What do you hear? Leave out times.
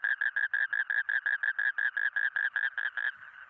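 A toad calling with its throat sac blown up: a long, rapid trill.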